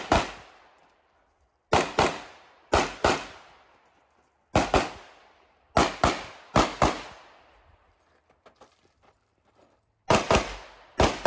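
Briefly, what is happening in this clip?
Competition pistol fired rapidly, mostly in quick pairs and short strings of shots.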